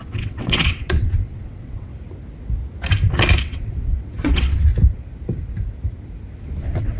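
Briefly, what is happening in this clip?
Irregular clicks, taps and scratches of a kitten's paws and claws on a plastic mouse-chase cat toy and its scratch-pad top, with a few soft low thumps.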